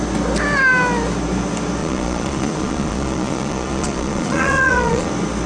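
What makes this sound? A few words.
cat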